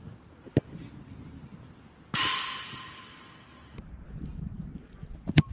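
A football struck hard with a leather Umbro Tocco Pro boot, a sharp thud about a second in; about a second and a half later a loud ringing metallic clang that fades over a second or so as the ball hits metal. Another sharp kick near the end.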